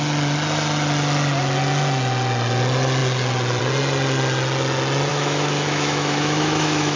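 Pulling tractor's engine running loud and hard under load during a pull. Its pitch drops a little about one and a half seconds in and rises back about four and a half seconds in.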